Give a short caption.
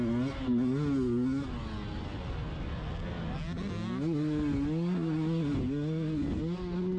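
Two-stroke enduro dirt bike engine revving hard, its pitch climbing and dropping in quick waves as the rider opens and closes the throttle.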